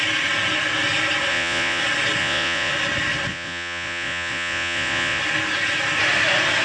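Steady loud hiss of steam escaping from the cylinder drain cocks of an SR U class 2-6-0 steam locomotive. It dips briefly about three and a half seconds in, then swells again.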